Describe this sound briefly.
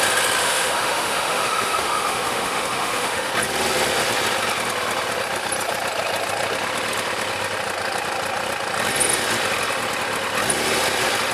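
Sport motorcycle engine heard from the bike itself at low riding speed over a steady rush of wind.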